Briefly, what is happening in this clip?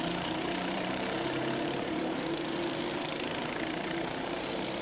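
Several Prokart racing kart engines running hard as the karts pass close by, overlapping, their pitch rising and falling as they accelerate out of corners and back off into them.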